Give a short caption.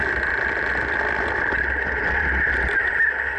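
Harley-Davidson V-twin engine running steadily as the motorcycle is ridden along a road.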